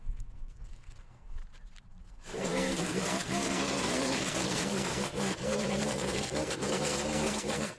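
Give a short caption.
String trimmer running at cutting speed, whipping through dry grass and weeds, with a steady high engine note and a rush of cutting noise.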